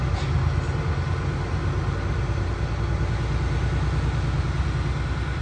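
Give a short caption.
DAF SB4000/Jonckheere diesel bus under way, heard from inside the passenger cabin: a steady low engine and road rumble.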